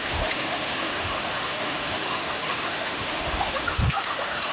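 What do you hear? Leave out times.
Outdoor creekside ambience: a steady high insect drone over the faint hiss of a stream.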